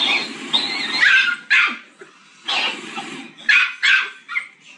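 A puppy barking and yipping in a series of short, high barks.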